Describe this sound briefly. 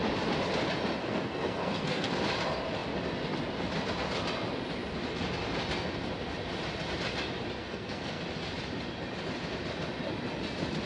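Freight train tank cars rolling past close by: a steady noise of steel wheels on rail, with repeated clicks as the wheels cross the rail joints.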